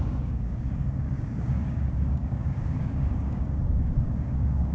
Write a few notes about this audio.
Evident in this recording, with mic placed directly on concrete mirror concave face, is a noticeable, resonant hum below 150Hz. Wind gusts on the cliffs were quite strong.